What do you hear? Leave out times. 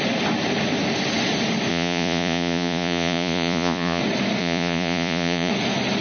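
Kobelco SK200 excavators' diesel engines running steadily while the machines dig in mud.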